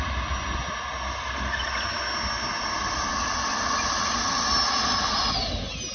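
KingTech K-180 model jet turbine in a Viper Jet running at low power with a high, steady whine while the model taxis. Near the end the whine falls steeply in pitch and the sound drops as the turbine spools down.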